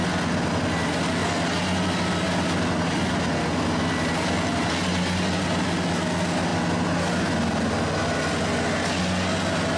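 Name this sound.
combine harvester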